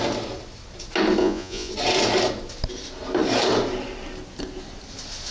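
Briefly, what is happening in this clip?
A foil-lined metal baking tray being slid into a small countertop toaster oven: a few short scrapes and rattles of the tray, rack and door.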